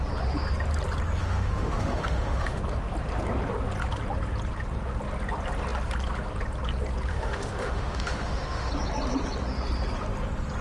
Utena, Lithuania, flooded river
after heavy rains during the last days our rivers are full of waters just like in springtime. 4 channels recording capturing the soundscape of the flooded river. 2 omnis and 2 hydrophones